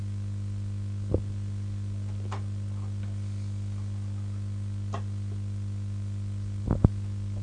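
Steady low electrical hum, with a few sharp knocks and clicks as objects are handled and put down; the loudest is a double knock near the end.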